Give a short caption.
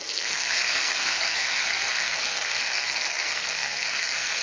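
A steel spatula scraping and clicking against a steel kadai.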